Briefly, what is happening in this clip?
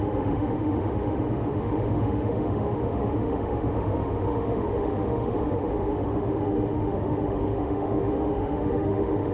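Sotetsu 10000 series electric train heard from inside a passenger car while running at speed: a steady rumble of wheels on rail with an even hum from the traction motors.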